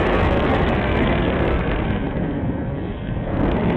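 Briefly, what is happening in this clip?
Multiplex Easy Glider's electric motor and nose propeller running with a steady drone, heard through the model's onboard camera microphone.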